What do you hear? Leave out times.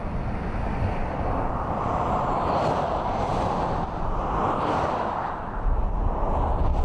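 Aerobatic propeller plane's engine, swelling and fading over and over as the plane loops and dives, with short sharp clicks now and then.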